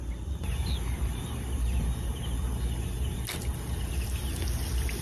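Low rumble of wind on the microphone by a river, with one sharp click about three and a half seconds in.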